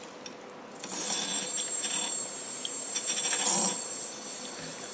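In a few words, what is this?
electric motor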